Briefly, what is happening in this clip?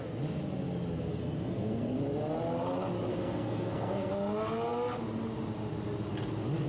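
Sport bike engines revving during stunt riding.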